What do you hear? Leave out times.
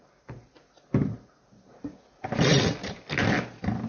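Rustling and handling noise at a dining table.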